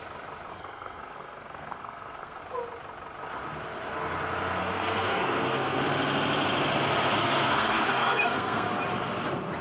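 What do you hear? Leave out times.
A heavy vehicle passes.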